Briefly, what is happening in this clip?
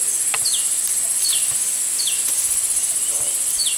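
Rural outdoor ambience: a steady high insect drone.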